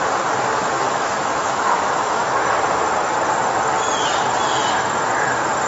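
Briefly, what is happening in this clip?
Outdoor ambience: crickets trilling, one steady high-pitched tone, over a soft, even rushing background.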